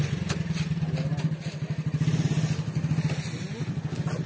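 An engine idling, a steady low pulsing, with a few light clicks.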